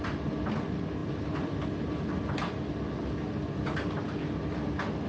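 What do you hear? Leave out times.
Indesit IDC8T3 8 kg condenser tumble dryer running mid-cycle: a steady motor and fan hum, with irregular light clicks and knocks from the tumbling drum.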